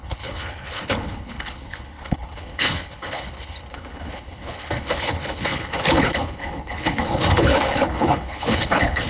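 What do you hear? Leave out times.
Woven page-wire fencing being handled: irregular rustling and scraping of wire, with scattered sharp clicks and knocks.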